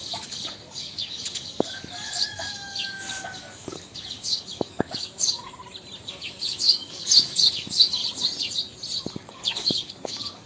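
Small birds chirping and twittering, with a rooster crowing once in a long drawn-out call about one and a half seconds in.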